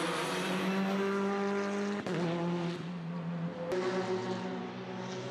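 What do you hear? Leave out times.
Renault Mégane TCR race car's 1.8-litre turbocharged inline-four accelerating hard, its note climbing through each gear and dropping sharply at the quick sequential upshifts. This happens several times.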